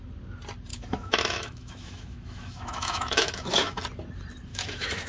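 A metal bead bracelet's charms and clasp clinking and jingling as it is handled, in several short rattles with a few light clicks between.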